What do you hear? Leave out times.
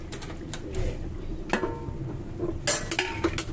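Steel bowl and spoon clinking and scraping against a steel cooking pot as raw chicken pieces are tipped into the masala.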